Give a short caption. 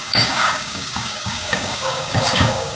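Wooden spoon stirring and scraping fried onions and tomato paste around a pot, over a soft sizzle of frying.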